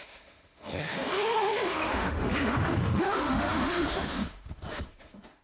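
Zipper on the door of a Naturehike Cloud Peak 2 tent being unzipped. One long rasping pull starts about half a second in and lasts about three and a half seconds, followed by two short rasps near the end.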